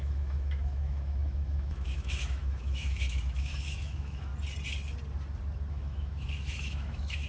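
An engine running with a steady low hum, with short scraping and scuffing noises over it several times from about one and a half seconds in.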